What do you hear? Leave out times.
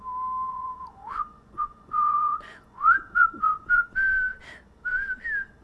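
A person whistling a tune: a single clear whistled line moving up and down in short notes and slides, with a few held notes.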